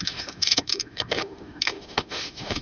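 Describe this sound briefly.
Bubble wrap and packing tape being cut and torn open with a box-cutter knife: irregular crinkling, crackling and tearing of plastic.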